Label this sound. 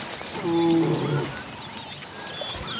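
elephant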